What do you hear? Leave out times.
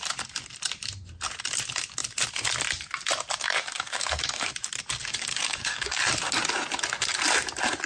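Foil wrapper of a trading-card pack crinkling and tearing as it is opened by hand.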